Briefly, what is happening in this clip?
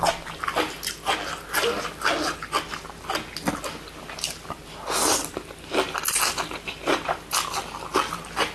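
A person chewing and crunching a seafood papaya salad close to the microphone: irregular crunchy bites and mouth clicks.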